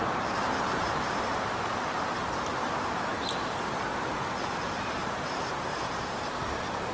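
Steady outdoor background noise, an even hiss with no distinct source, and one faint light click about three and a half seconds in, while the wire cage is worked off a champagne bottle.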